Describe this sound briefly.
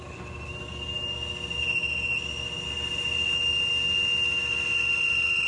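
South Bend Heavy 10 metal lathe running.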